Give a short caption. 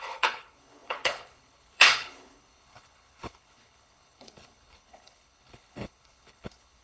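Metal clinks, clacks and scrapes from a stopped mini lathe's tailstock and drill chuck being handled and set in place.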